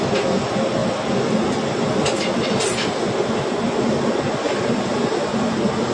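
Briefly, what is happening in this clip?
Gas blowtorch flame burning steadily as it heats a cane rod, a continuous rushing noise.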